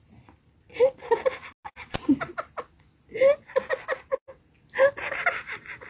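Laughter and giggling in three short spells with quiet gaps between them, and a single sharp click a little over one and a half seconds in.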